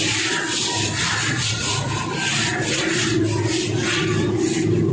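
Whiteboard eraser wiped back and forth across the board in quick, faint rubbing strokes, about three a second, clearing marker diagrams.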